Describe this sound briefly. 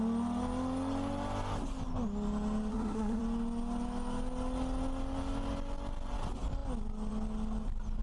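Turbocharged Toyota 1JZ straight-six in a 1936 Morris 8, heard from inside the cabin, accelerating through the gears.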